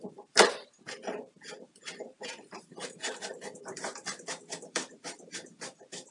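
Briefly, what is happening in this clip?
Plastic drain pipe parts being handled and fitted: clicks and knocks of a white PVC tailpiece against the trap and garbage disposal outlet.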